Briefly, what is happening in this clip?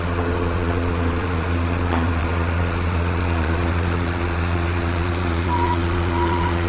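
Ingersoll Rand SD-110D single-drum road roller's diesel engine running steadily as the machine drives and turns.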